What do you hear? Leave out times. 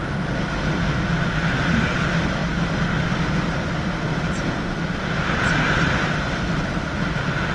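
Wind rushing over an action camera's microphone from the airflow of a tandem paraglider in flight.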